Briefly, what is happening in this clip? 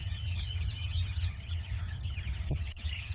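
Many birds chirping at once, short overlapping calls.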